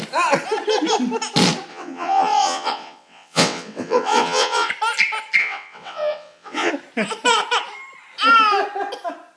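Baby laughing hard, in repeated bursts of belly laughter with short pauses between them.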